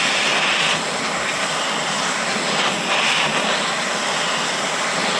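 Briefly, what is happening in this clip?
Handheld Bernzomatic torch flame hissing steadily as it heats a U-joint cap in a drive shaft yoke, melting out the injected plastic retainer. The hiss grows louder briefly a few times.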